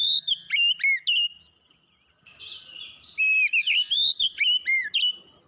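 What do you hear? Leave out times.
Oriental magpie-robin singing loudly in repeated phrases of sweeping whistled notes that rise and fall.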